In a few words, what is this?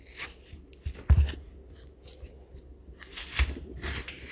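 knife chopping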